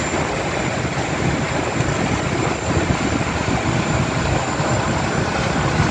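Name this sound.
boat engine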